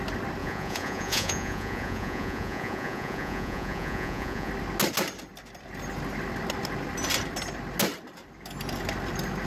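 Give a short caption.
Armored Humvee's diesel engine and drivetrain running steadily while the vehicle moves, with knocks and rattles scattered through. The noise drops away briefly several times.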